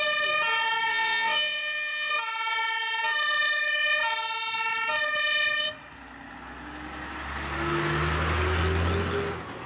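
German two-tone fire engine siren (Martinshorn) alternating high and low on an MAN LF 16/12 fire engine. It cuts off suddenly about five and a half seconds in. The truck's diesel engine is then heard pulling up, rising in pitch and growing louder as it passes close by.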